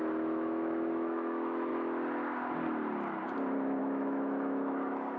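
Sports car engine under hard acceleration pulling away, its pitch climbing slowly, then dropping with an upshift about two and a half seconds in before it pulls again. The sound fades near the end as the car gets farther off.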